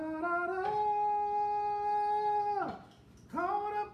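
A person singing without words, climbing in small steps to one long held note that drops off near three seconds in. Another sung phrase starts just before the end.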